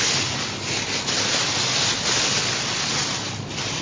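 Thin plastic trash bag liner rustling and crinkling faintly as it is handled and folded, with a few small crackles.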